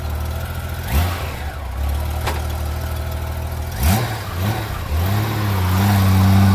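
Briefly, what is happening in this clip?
Motorcycle engine revved in several sharp throttle blips.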